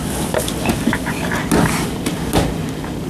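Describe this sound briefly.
A few separate sharp slaps and knocks, irregularly spaced: a baby's hands slapping the hardwood floor as he crawls.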